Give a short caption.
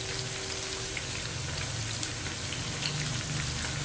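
Battered vegetable fritters deep-frying in hot oil, a steady sizzling and crackling, with a few sharp clicks of metal tongs as they are turned.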